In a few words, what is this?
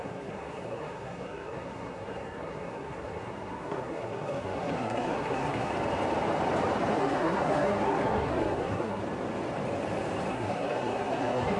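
diesel locomotive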